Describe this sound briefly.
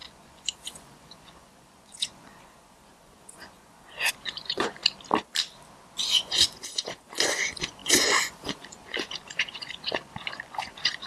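Close-miked eating.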